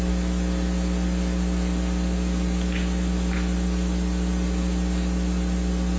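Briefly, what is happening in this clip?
Low, steady electrical hum at near-silence level, with a couple of faint ticks.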